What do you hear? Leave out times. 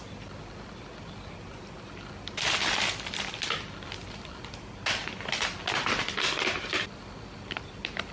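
Crinkling and rustling of packaging being handled, in several short irregular bursts.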